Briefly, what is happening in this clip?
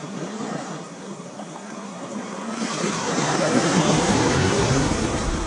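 Small ocean waves breaking and washing up a sandy beach, with wind buffeting the microphone.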